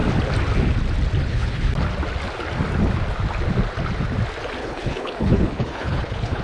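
Wind buffeting the microphone in uneven gusts, over the steady rush of river water.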